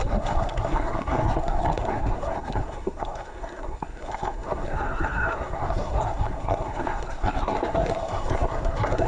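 Mountain bike rattling and clattering over a rough, bumpy dirt single-track at speed, with wind rumbling on the microphone. A brief high squeal rises and falls about halfway through.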